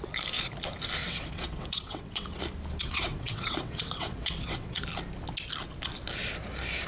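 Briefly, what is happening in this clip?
A person biting into and chewing raw cucumber close to the microphone.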